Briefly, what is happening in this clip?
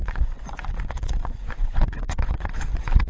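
Downhill mountain bike descending a rough dirt trail: a dense, irregular clatter of knocks and rattles as the bike runs over ruts and rocks, over a steady low rumble.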